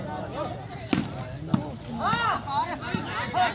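Sharp smacks of hands striking a volleyball during a rally, the loudest about half a second in and a few more later, amid the shouting voices of players and crowd.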